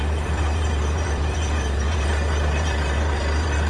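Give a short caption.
Truck-mounted borewell drilling rig running loudly and steadily, its engine and compressor giving a deep, constant hum while it drills and blows mud and water out of the hole.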